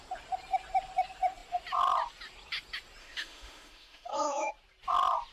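Recorded lure call of the belkok sawah bird: a quick run of about ten short low notes, about five a second, then a louder call near two seconds in and two strong, hoarse calls a little after four and five seconds.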